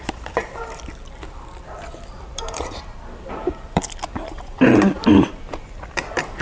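Close-up eating sounds: a metal spoon clicking and scraping in a plastic tub, then chewing and smacking. About four and a half seconds in, two loud short throat sounds a half-second apart, like clearing the throat.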